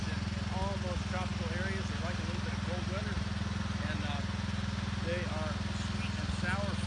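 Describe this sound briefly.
A steady low engine drone runs throughout, with fainter talking over it.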